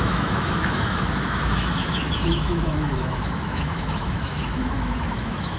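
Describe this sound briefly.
Forest ambience: faint, short bird chirps over a steady low rumble, with muffled voices.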